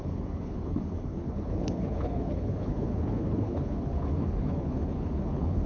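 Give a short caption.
Car engine and tyre noise heard from inside the cabin: a steady low rumble while driving slowly in traffic.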